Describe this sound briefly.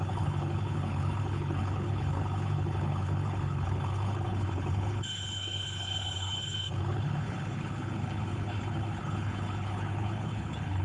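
JCB 3DX backhoe loader's diesel engine running steadily as the backhoe arm digs.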